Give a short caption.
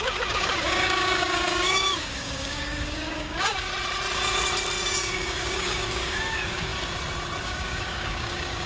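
Small radio-controlled speed boat's electric motor, running on a 3-cell LiPo pack, giving a steady high whine at speed.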